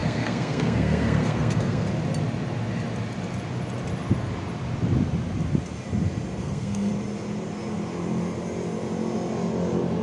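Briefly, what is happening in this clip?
A motor vehicle's engine is heard running.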